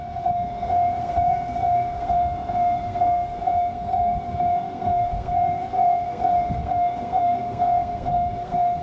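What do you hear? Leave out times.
Japanese railway level-crossing warning alarm ringing, one high tone chiming over and over in a rapid steady beat, sounding as the crossing is closed for an approaching train. A low rumble runs underneath.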